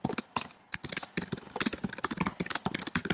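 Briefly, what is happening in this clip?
Typing on an Apple laptop keyboard.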